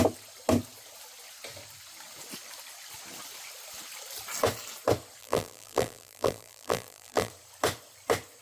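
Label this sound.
hammer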